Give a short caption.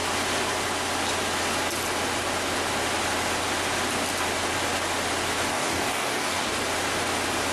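Chevy Impala engine idling with the air conditioning running, a steady hum under an even rushing noise.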